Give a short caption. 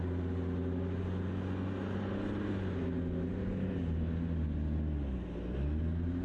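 Hydrema 922C articulated dump truck's diesel engine pulling the machine through deep mud, its revs dropping and climbing again several times.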